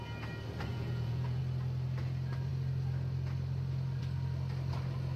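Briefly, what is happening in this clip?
A C.P. Huntington miniature train running, heard from a passenger car.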